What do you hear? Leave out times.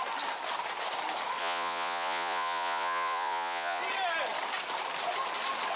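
Many Camargue horses' hooves clattering on an asphalt street in a dense, continuous patter, with people shouting and calling over it.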